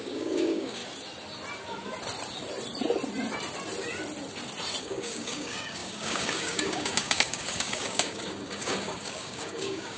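Domestic pigeons cooing, low and soft. Through the second half, many sharp little clicks of beaks pecking grain from a hand.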